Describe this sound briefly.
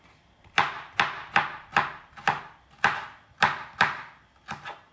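Kitchen knife dicing bell peppers on a cutting board.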